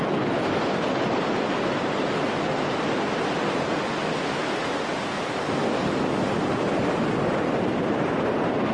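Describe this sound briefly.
Ocean surf breaking and washing up a sandy beach.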